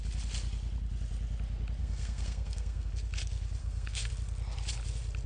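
An off-road side-by-side engine idling steadily with an even low pulse. Footsteps crunch and scrape through dry leaves and brush several times.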